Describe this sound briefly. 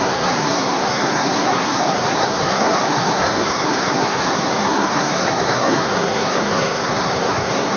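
Steady rush of water pouring and splashing from water-park play features, an even, unbroken sound.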